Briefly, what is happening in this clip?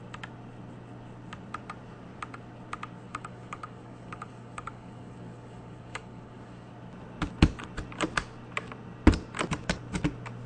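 Keystrokes on a YUNZII YZ75 mechanical keyboard with Gateron Yellow switches.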